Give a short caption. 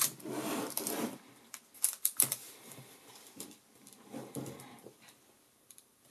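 Plastic toy night-vision goggles handled in the hands.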